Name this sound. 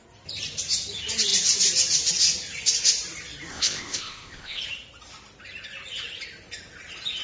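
budgerigar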